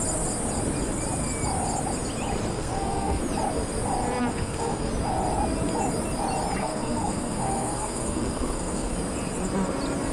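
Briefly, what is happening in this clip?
Steady chorus of crickets or similar insects, with a fast pulsing trill, over a bird calling in groups of short repeated notes.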